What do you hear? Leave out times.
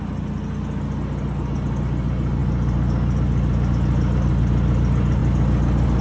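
Tuned Toyota Hilux Vigo turbo-diesel engine idling steadily with its non-VNT turbo.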